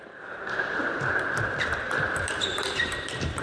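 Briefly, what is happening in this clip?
Table tennis ball clicking: one sharp tap early.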